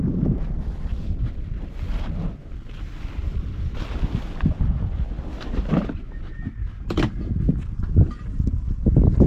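Wind buffeting the microphone, a steady low rumble, with a few short sharp knocks in the second half.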